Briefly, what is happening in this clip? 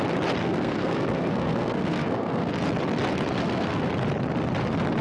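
Loud, steady wind rushing and buffeting over the microphone.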